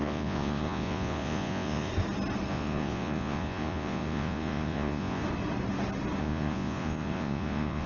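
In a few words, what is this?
subway train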